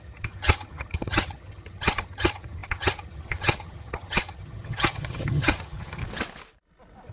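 Airsoft guns firing: a run of sharp, snapping shots, about two to three a second, with a brief low rumble about five and a half seconds in. The shooting cuts off abruptly about six and a half seconds in.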